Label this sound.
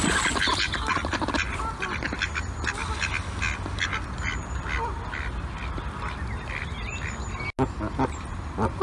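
duck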